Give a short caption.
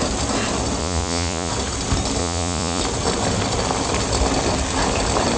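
Milk tea boiling in a steel saucepan on a gas stove: a faint, steady bubbling.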